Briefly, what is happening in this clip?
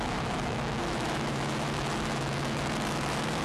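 Race car engine at racing speed heard from inside the car, its note rising and falling with the throttle through the corners. The engine is very loud and the recording is overdriven.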